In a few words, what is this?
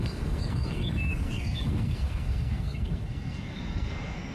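birds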